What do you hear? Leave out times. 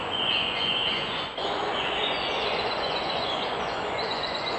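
Woodland birds singing and calling over the steady hiss of a trail camera's microphone, with a thin, steady high tone underneath.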